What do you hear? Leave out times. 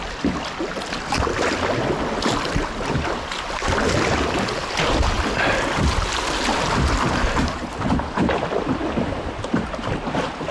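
Shallow river water rushing and splashing around a canoe running through riffles, with wind buffeting the microphone. Short sharp knocks and splashes come now and then, at no regular beat.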